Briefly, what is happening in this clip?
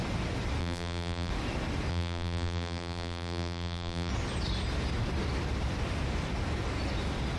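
Small birds chirping in short, scattered high phrases over a steady low background rumble.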